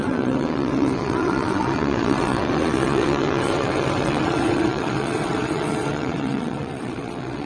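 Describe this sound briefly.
Intercity coach bus pulling away and driving off.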